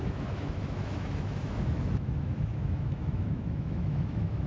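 Wind buffeting the microphone over the wash of churned-up water alongside a passing ship's hull. A heavy low rumble throughout, and the higher hiss of the water drops away abruptly about two seconds in.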